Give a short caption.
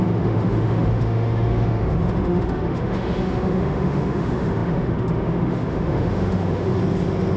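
Car driving at road speed, heard from inside the cabin: steady tyre and engine drone.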